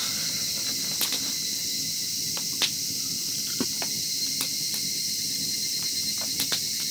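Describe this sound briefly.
Wood campfire crackling, with irregular sharp pops, over a steady high drone of insects.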